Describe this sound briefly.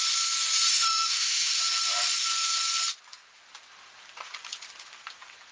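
Cordless drill spinning a 3-inch foam polishing pad against a car's door mirror.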